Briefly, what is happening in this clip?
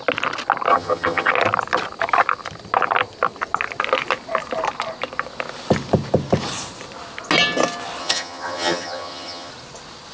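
Moulded blocks of ice clinking and rattling against each other in a plastic container.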